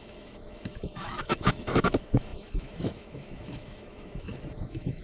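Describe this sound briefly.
Painted doll high-chair rails and legs being pushed together and handled on a tabletop.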